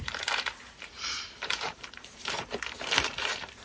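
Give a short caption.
Items being packed and pressed by hand into a full plastic shoebox: faint rustling and crinkling with light clicks and knocks.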